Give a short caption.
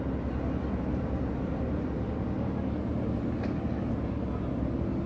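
JCB 3DX backhoe loader's diesel engine running steadily under load as the backhoe arm works the earth.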